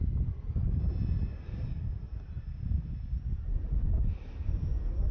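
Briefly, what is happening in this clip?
Wind buffeting the microphone in gusts, with the twin electric motors and propellers of an E-flite Beechcraft D18 model plane running faintly as it makes a pass.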